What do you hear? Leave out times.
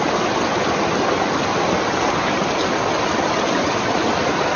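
Clear, shallow mountain stream flowing over and between rounded boulders in small riffles, a steady rush of water with no change in level.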